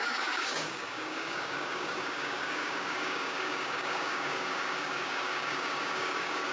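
Pickup truck engine cranking briefly, catching about half a second in, and settling into a steady idle.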